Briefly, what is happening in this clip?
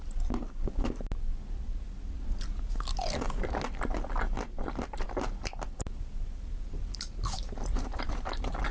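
Close-miked eating of frozen ice cream bars: crisp bites and crunches into the frozen bars, with wet chewing between them and several louder crunches spread through.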